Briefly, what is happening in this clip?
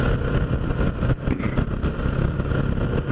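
Motorcycle engine running steadily at cruising speed, about 55 km/h, heard from the rider's position with wind rushing over the microphone.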